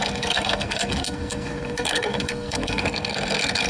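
Irregular run of small clicks and ticks from a hand screwdriver working at the screws and fittings of a photomultiplier tube mount, with a faint steady electrical hum underneath.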